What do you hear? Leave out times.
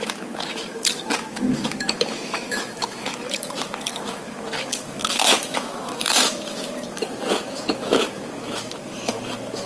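Close-miked eating: wet chewing with irregular sharp crunches as fried gobi 65 (cauliflower fritters) is bitten and chewed.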